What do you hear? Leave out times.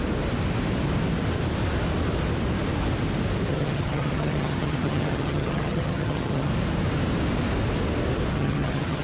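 Sonex light aircraft in cruise flight, heard from a camera mounted outside the airframe: steady, loud wind rush over the microphone mixed with the propeller and engine noise, heaviest at the low end and unchanging throughout.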